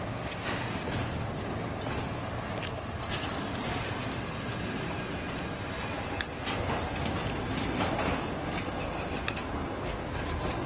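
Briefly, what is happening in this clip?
Freight wagons, empty flat cars and a tank car, rolling past on the rails: steel wheels clacking over rail joints with scattered sharp knocks, and a faint steady squeal from the wheels.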